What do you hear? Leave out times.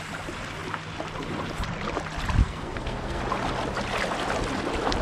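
Wind buffeting the microphone and small waves lapping against shoreline rocks, over a faint steady low hum.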